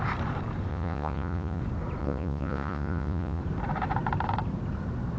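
Spinning reel cranked in a quick burst of rapid clicking, about four seconds in, as a bluegill on a fly popper is reeled in. Soft outdoor background with a low rumble.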